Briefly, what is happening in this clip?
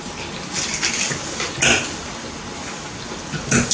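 A fork clicking against a plate a few times while eating.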